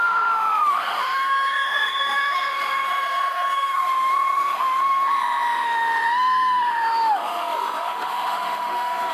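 A large crowd cheering and shouting, many high voices overlapping in long held calls.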